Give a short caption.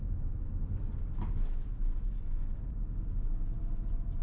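Hino Poncho small bus running along a street, heard from the front of the cabin: steady diesel engine and road noise with scattered rattles and knocks from the body and fittings.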